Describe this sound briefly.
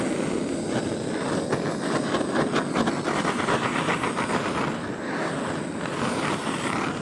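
Handheld kitchen blowtorch flame playing over the bottom of an upturned metal tart pan, heating it so the caramel lets go for unmoulding.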